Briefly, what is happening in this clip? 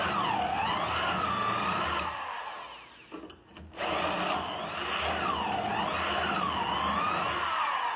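Electric drill boring a row of holes through a lock-fitting drill jig into a white door panel.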